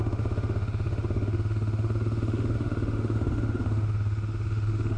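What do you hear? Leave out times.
Honda 400 sport quad's single-cylinder four-stroke engine running steadily under way on a sandy trail, heard from on the quad itself.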